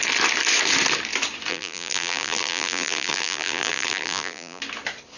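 Plastic wrapping crinkling and rustling in quick, irregular crackles as a small vinyl figure is unwrapped by hand; it dies away about four and a half seconds in.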